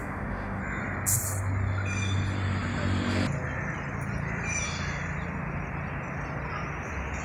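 Outdoor background noise with a steady murmur of voices.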